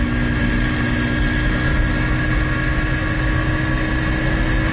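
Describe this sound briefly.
MZ ETS 250 Trophy Sport's single-cylinder two-stroke engine running steadily under way, heard from the rider's seat.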